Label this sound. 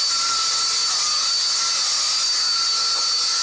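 vacuum cleaner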